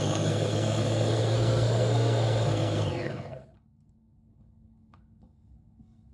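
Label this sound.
food chopper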